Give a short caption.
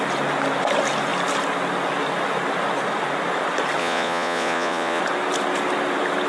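Beaverkill trout stream running, a steady rushing of water.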